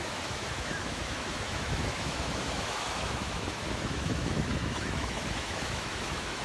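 Surf washing onto a beach in a steady wash of noise, with wind rumbling on the microphone.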